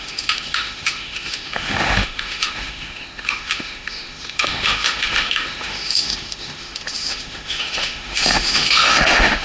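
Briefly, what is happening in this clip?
Footsteps crunching and scraping over brick rubble and debris, with many scattered clicks and knocks.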